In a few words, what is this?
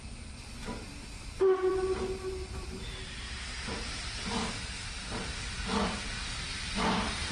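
steam locomotive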